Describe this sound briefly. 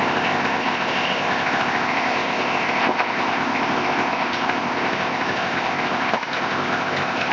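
Steady engine noise from a Hyundai 220-9S hydraulic excavator working at close range, mixed with a small engine-driven water pump running alongside it.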